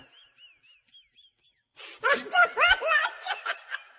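A faint, high whistle wavering up and down fades out over the first two seconds. A child's high voice then breaks in loudly with short cries that rise in pitch.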